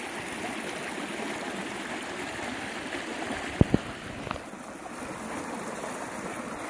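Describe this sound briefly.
Fast-flowing creek running over rocks and small ledges: a steady wash of rushing water.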